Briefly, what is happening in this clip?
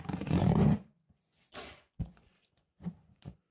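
A cardboard shipping box being opened by hand: packing tape torn off the box.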